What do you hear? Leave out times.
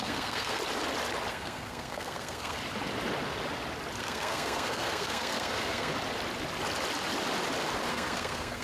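Ocean waves breaking and washing up the shore one after another.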